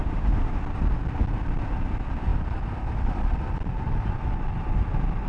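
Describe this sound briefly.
A motorcycle engine running steadily on the move, loud, under a heavy low rumble.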